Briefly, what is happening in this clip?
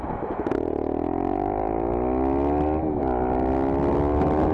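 Motorcycle engine pulling away and accelerating through the gears: the pitch climbs, drops at each upshift, and climbs again.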